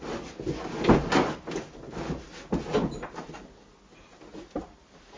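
Clunks and rattles of the metal frame and hitch bar of a motorised snow tow being handled and moved during assembly: a string of separate knocks, the loudest about a second in.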